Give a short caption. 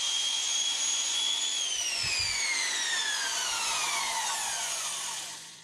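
Vintage 1/2-inch Black & Decker corded electric drill running at a steady high whine with its bit in a block of wood.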